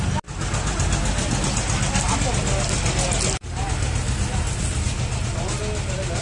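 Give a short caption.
Busy crowd and traffic noise with many voices and a few short horn toots, broken by sudden changes where short clips are cut together.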